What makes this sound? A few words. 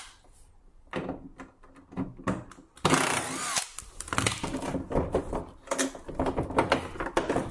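drill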